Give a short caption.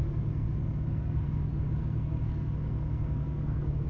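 Mercedes-Benz truck's diesel engine running under way, a steady low drone with road noise.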